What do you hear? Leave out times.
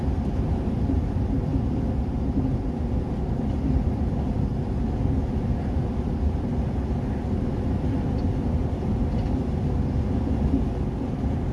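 Steady low rumble of road and engine noise inside a vehicle cruising at motorway speed.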